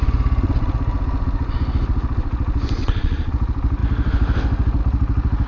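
Royal Enfield Himalayan's single-cylinder engine running with a steady, rapid, even beat.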